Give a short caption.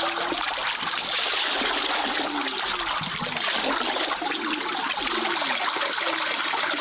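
Steady rush of running water splashing.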